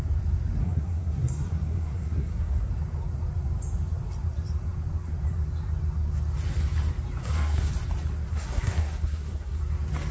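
Thin silpoly tent fabric rustling in several bursts through the second half as it is picked up and handled, over a steady low rumble.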